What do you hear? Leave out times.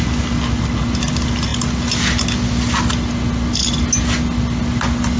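Scattered light metallic clicks and clinks of a screwdriver and a Keihin carburetor body being handled while a jet is fitted.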